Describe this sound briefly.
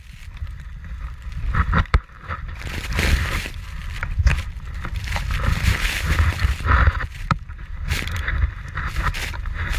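Skis ploughing through deep powder snow, with snow spraying over the camera and wind buffeting the microphone in a rough, rushing noise that swells and fades.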